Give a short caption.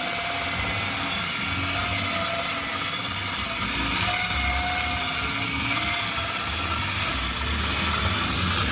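Skewers of sheep meat (arrosticini) sizzling over a charcoal grill: a steady, dense hiss.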